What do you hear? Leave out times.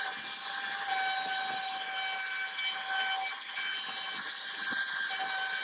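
CNC router spindle whining at a steady high pitch while its bit carves grooves in a wooden panel, with a rough cutting hiss beneath.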